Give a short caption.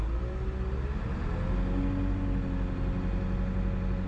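1995 Ford F-350's 7.3-litre diesel V8 running under way, heard from inside the cab.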